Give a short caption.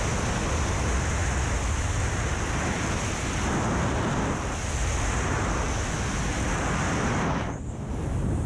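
Freefall airflow blasting over a helmet camera's microphone.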